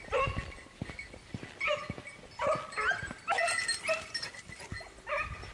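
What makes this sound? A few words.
dog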